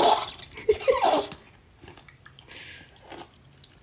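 Small dog on its back making short vocal noises while its belly is rubbed: a cluster of brief pitched yelps and grumbles, the loudest two close together about half a second in, then only faint snuffles.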